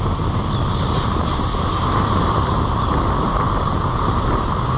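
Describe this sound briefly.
Steady noise of surf breaking and washing up the beach, with wind buffeting the microphone as a constant low rumble.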